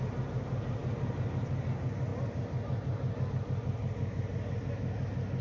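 Diesel locomotive engine idling: a steady, low, fast-pulsing throb.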